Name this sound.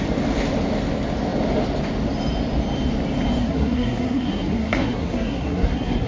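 train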